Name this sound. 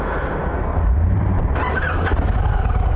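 motorcycle engine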